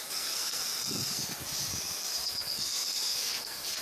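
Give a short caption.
Small birds calling and trilling outdoors.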